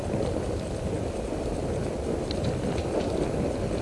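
Bicycle tyres rolling over a leaf-strewn dirt and gravel road: a steady low rumble with scattered light clicks and crunches from the surface and the bike.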